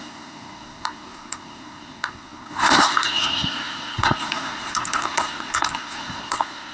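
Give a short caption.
Typing on a computer keyboard.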